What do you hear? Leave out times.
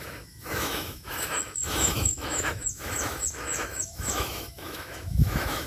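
A person breathing hard and wheezing in a steady rhythm, out of breath from climbing a steep hill trail.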